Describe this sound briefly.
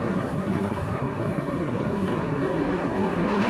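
Wind buffeting the phone's microphone while riding a two-wheeler at speed, a steady loud rush with road and engine noise underneath.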